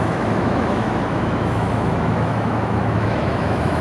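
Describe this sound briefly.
Steady city street traffic noise with a low, steady hum underneath.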